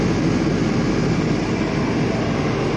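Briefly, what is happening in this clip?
Isuzu 4BD1-Z four-cylinder diesel generator set running steadily inside its soundproof canopy, held at about 1500 rpm for 50 Hz output with no electrical load on it.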